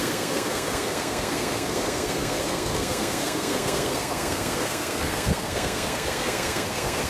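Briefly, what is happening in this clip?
Steady rush of water pouring from a dam spillway's outlet pipe into a churning pool.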